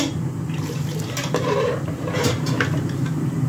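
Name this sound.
stirring pot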